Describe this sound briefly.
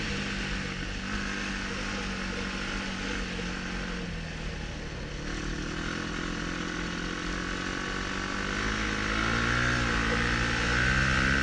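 Sport quad's engine heard from on board while racing, revving up and easing off again and again as the rider works the throttle, with quicker blips of throttle late on.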